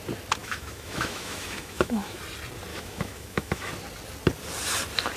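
Soft scattered clicks and taps from hands handling cardboard product boxes on a shelf, over a quiet background, with a louder knock near the end.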